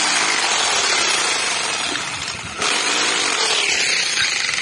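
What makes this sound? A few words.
power tool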